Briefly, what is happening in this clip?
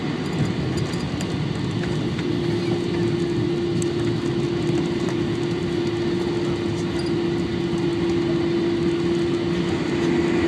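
Cabin noise inside a Boeing 747 rolling out on the runway after landing: a steady rumble of engines, airflow and wheels.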